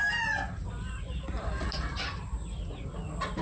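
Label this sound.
rooster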